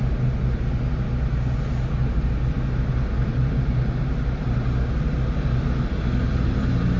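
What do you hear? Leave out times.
A vehicle engine idling with a steady low rumble, with road traffic behind it.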